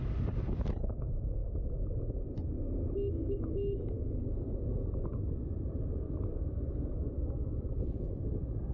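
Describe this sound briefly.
Bajaj Dominar 400 single-cylinder motorcycle engine running steadily under way, heard from the rider's position.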